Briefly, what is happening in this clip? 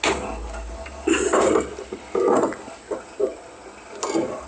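Locking pliers gripping and twisting a broken, headless screw loose: irregular metal clicks and short scrapes.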